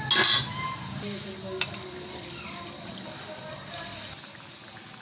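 A thick liquid masala poured from a container into a hot metal pan of fried mutton and potatoes, with a short loud splash under half a second in, then a quieter pour.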